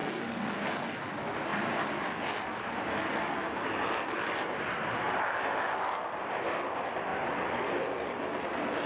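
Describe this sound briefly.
The twin Eurojet EJ200 turbofans of a Eurofighter EF-2000 Typhoon climbing away in afterburner after takeoff.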